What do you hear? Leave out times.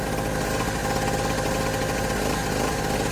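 Small two-stroke portable generator engine running at a steady speed, its throttle held by a mechanical governor.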